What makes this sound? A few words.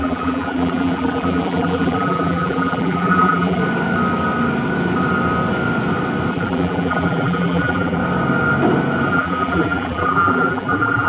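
warning beeper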